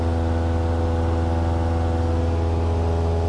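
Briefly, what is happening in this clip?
Cessna 172's piston engine and propeller droning steadily at climb power, heard from inside the cabin: a constant low drone with an even, unchanging pitch.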